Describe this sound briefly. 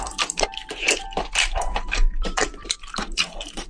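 Close-miked wet chewing of octopus and ramen noodles.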